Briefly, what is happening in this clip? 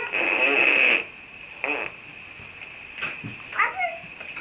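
Baby's voice.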